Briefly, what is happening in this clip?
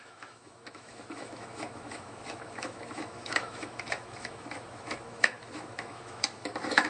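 Screwdriver working a screw on a Bell & Howell 8mm projector's metal body: irregular small clicks and scrapes of the tool against metal.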